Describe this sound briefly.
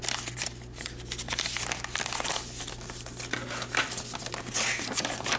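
Padded bubble mailer crinkling and rustling as it is handled and its contents are pulled out: irregular crackles and scrapes throughout.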